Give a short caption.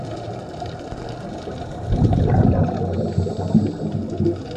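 Muffled underwater sound picked up through a camera's waterproof housing: a steady low rumble.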